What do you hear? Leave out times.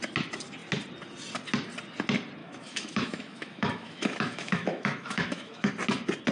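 Basketball bouncing on a paved driveway.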